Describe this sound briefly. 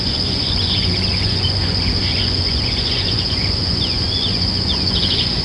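Steady, high-pitched insect chorus, crickets or cicadas, with scattered short bird chirps over it and a low hum underneath.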